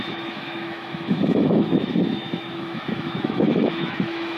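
Aircraft engine noise with a thin steady high whine, broken every second or two by low rumbling gusts of wind buffeting the microphone.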